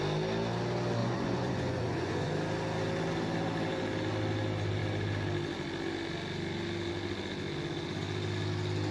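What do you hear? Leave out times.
Victa two-stroke lawnmower engine, running on a clone Mikuni carburetor, holding a steady speed.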